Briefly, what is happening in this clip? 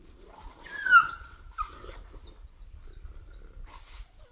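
Wolf whining.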